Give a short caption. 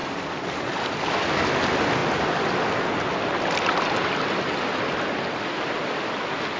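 Surf washing onto a shore: a steady rush of water that swells and eases a couple of times.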